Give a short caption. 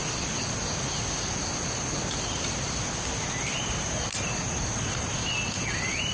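Insects droning in a steady high-pitched whine.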